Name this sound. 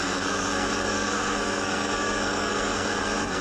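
airplane engine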